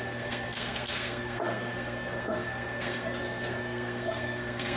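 A few short clinks of kitchenware being handled, the sharpest about one and a half seconds in and another about a second later, over a steady low hum.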